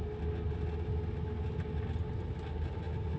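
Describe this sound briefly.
A car driving, heard from inside the cabin: a steady low hum of engine and road noise.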